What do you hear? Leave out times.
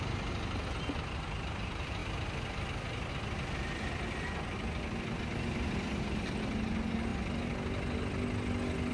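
Large diesel coach bus engine idling steadily close by.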